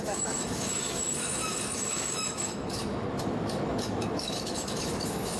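MAX light rail train passing close at street speed: a steady rolling rumble with a thin high-pitched wheel squeal, then a quick run of sharp clicks about three seconds in.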